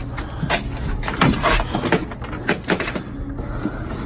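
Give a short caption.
Irregular knocks and clicks of the plastic grille and trim on a Chevy Suburban's front end being handled and pulled loose, over a steady low hum.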